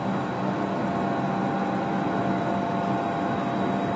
Soundscapes > Urban
Splott - Water Tower Electrical Hum 01 - Splott Beach Costal Path
splott, wales